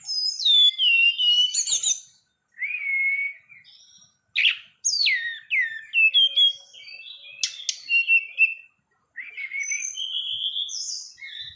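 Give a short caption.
Caged male tledekan gunung (hill blue flycatcher) singing at length: a varied run of clear whistled phrases that glide up and down, with a few rapid trills, broken by short pauses.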